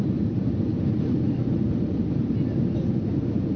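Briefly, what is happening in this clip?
Steady cabin noise of a Boeing 767-300ER in flight, heard inside the cabin at a window seat: a loud, even, low roar of engines and airflow that does not change.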